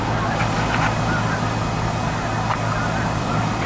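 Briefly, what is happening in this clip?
Geese calling faintly and sparsely in the distance over a steady low hum.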